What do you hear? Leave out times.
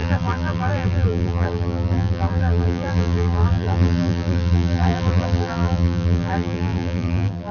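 Voices talking over a loud, steady low rumble of road traffic.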